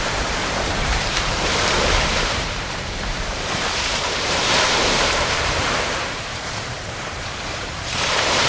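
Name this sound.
water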